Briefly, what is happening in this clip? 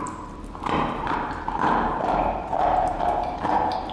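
Close-miked eating sounds: chewing and lip smacking on a soft, porous white food. It comes as an irregular run of wet clicks and crunches, with brief pauses between bites.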